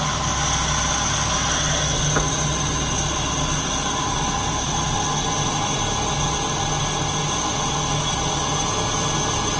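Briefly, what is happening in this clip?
Santoker Q5 coffee roaster running with a steady hum.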